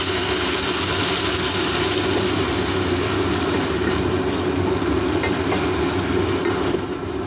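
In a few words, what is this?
frying food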